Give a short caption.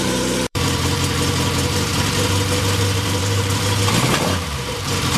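1958 Austin-Healey Sprite Mk1's 948 cc BMC A-series four-cylinder engine, on twin SU carburettors, running steadily just after its first start following a full restoration.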